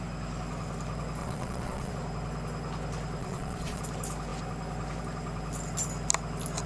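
Steady low hum with no change in pitch or level, marked by a few faint clicks and one sharp click about six and a half seconds in.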